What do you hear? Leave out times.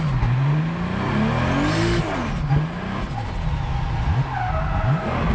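The 3.4-litre Toyota Supra drift car's engine heard from inside the cabin: the revs climb and drop again and again as the throttle is worked.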